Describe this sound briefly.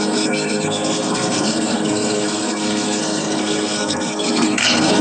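Onion and ground moong dal stuffing frying in a pan over low heat.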